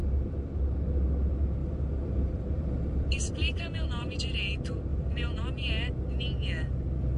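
Heavy truck's engine and road noise heard from inside the cab as a steady low drone while it drives along the highway. A high-pitched voice speaks over it for a few seconds from about the middle.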